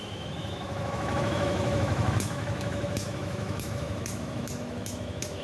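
Blacksmith's hand hammer striking iron on a small anvil: sharp metallic blows at about two and a half a second, starting about halfway through, over a steady low rumble.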